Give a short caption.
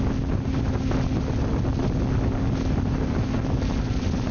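A multirotor drone's motors and propellers running steadily at one unchanging pitch, picked up by the camera on board, with wind rushing over the microphone.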